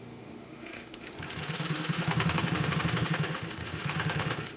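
Consew 226 industrial walking-foot sewing machine, driven by a clutch motor, stitching through five layers of vinyl. It speeds up about half a second in to a fast, even run of stitches, then slows somewhat near the end.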